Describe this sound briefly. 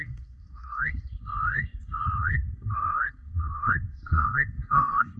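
A person whistling to a puppy.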